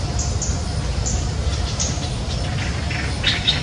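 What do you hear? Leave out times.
Outdoor ambience.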